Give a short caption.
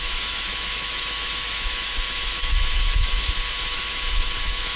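Computer mouse clicking now and then, with faint sharp clicks, over a steady hiss and a low electrical hum. Irregular dull low thumps come and go several times.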